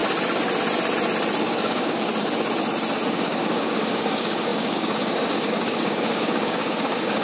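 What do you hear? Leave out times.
Belt-driven wheat thresher running steadily under load, its drum beating the wheat sheaves fed into it: a loud, continuous mechanical rattle over the drone of the drive.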